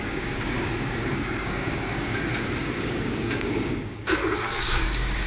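A car engine running steadily, with a few sharp clicks about two-thirds through as the low rumble grows louder.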